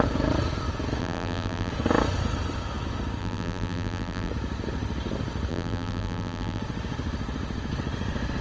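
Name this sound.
motorcycle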